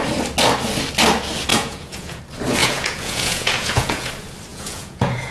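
Scissors cutting through stiff kraft pattern paper: a run of crisp, repeated snips as the blades close.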